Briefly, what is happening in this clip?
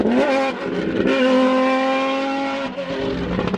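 Race car engine running hard at high revs up a hill-climb course. Its pitch climbs under acceleration and drops sharply at each gear change, several times over.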